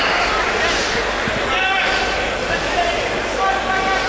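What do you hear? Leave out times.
Open-air football stadium ambience with a few distant men's shouts and calls from the pitch.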